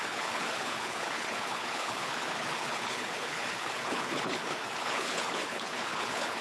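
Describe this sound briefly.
Shallow creek water flowing steadily over stones.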